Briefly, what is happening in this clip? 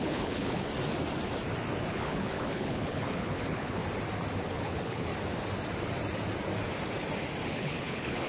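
Mountain stream running fast over boulders: a steady rush of water with no change in level.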